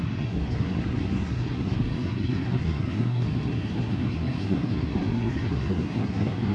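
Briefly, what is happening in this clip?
Freight train tank cars rolling past.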